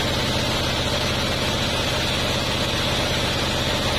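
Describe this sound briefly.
Large band sawmill running steadily, with a constant low hum and a steady high whine, as a durian wood slab is fed through its blade.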